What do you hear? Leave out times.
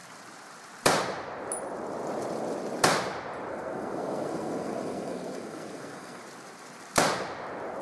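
Steady rush of a small mountain stream.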